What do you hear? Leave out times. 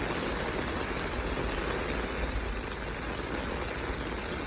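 Heavy rain falling steadily, with runoff water pouring from a drain outlet pipe onto concrete, over a steady low rumble.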